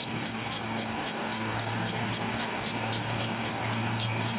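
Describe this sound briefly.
Kubota combine harvester's diesel engine running steadily under load while cutting rice, with a fast, even ticking from the working machinery.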